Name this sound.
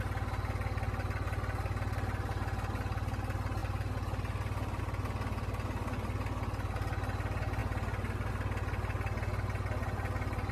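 engine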